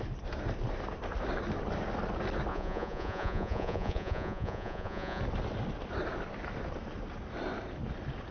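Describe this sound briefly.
Wind rushing over the microphone and the rolling, rattling noise of an electric mountain bike riding down a dirt trail.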